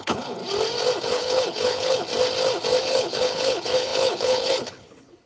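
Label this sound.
starter motor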